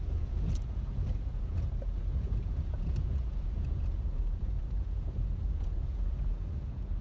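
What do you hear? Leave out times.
Steady low rumble of a car driving on a rain-flooded road, heard from inside the cabin: tyres running through standing water, with a few faint ticks.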